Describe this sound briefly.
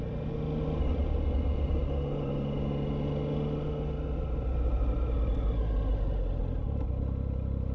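Triumph Speed Triple 1050's three-cylinder engine with an Arrow exhaust, heard from the rider's position while riding at low road speed, its note rising and falling with the throttle several times.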